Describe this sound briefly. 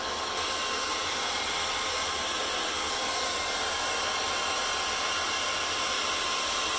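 Handheld hair dryer fitted with a concentrator nozzle, running steadily: a rush of air with a thin whine over it, blowing across wet acrylic paint.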